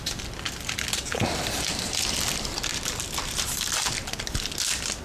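Crinkling and tearing of a Topps trading-card pack wrapper being opened and handled, with scattered crackles and two sharper rips about three and a half and four and a half seconds in.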